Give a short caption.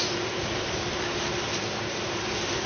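A steady mechanical hum holding one constant tone.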